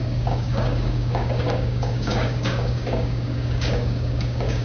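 Irregular short, soft wet taps and splashes from hands scrubbing a soapy dog's wet coat during a bath, over a steady low hum.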